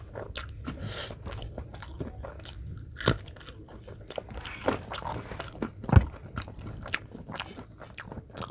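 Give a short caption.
Close-miked mouth sounds of a person eating instant noodles and biting raw green chillies: steady chewing broken by many irregular crunches and clicks.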